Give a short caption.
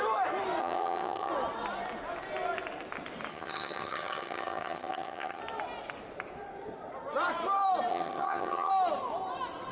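Shouted voices and crowd noise echoing in an indoor arena during a wrestling bout, with scattered short knocks.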